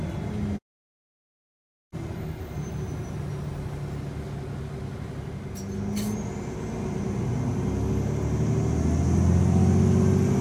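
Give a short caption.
A 2009 Nova Bus LFS city bus under way, heard from inside the cabin, with a steady engine and drivetrain drone.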